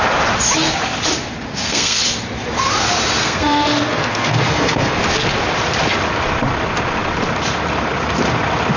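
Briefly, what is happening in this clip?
A semi-trailer truck rolling on a dirt road and coming to a stop.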